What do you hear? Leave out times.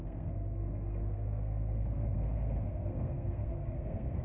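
Bus engine and drivetrain running, heard from on board as the bus moves along a street.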